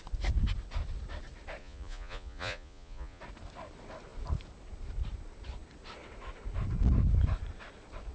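Springer spaniel panting hard as she runs and digs in snow, with short scuffing noises. Low rumbles come and go, loudest about six and a half seconds in.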